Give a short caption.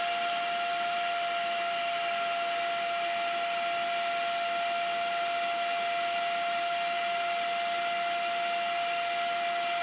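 Vacuum cleaner switched on.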